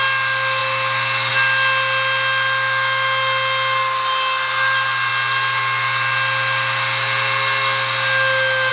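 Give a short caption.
Compact electric trim router running at a steady high whine as its bit carves decorative grooves into a wooden table leg, with a rasping hiss of wood being cut.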